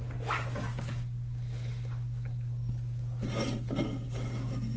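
Rubbing and scraping of hands handling an aluminium drink can, fingers working at its top and tab, a soft scrape about half a second in and a few more near the end, over a steady low electrical hum.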